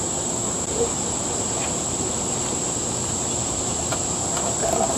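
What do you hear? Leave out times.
Steady high-pitched insect chorus, a continuous trill of crickets over faint outdoor background noise.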